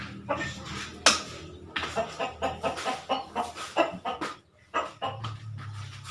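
Chickens clucking in short, repeated calls, with one sharp knock about a second in.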